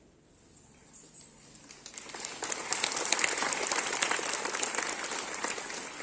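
Audience applauding: clapping starts about one and a half seconds in, swells, then slowly tapers off.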